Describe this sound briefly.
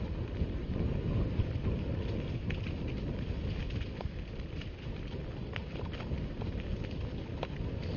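Mountain bike rolling over a bumpy dirt trail: a steady rumble of wind on the microphone and tyres on dirt.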